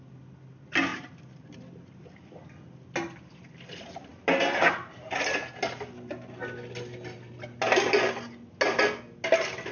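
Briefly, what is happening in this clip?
Stainless steel utensils clattering and clinking as they are scrubbed and set down by hand during dish washing, in irregular bursts.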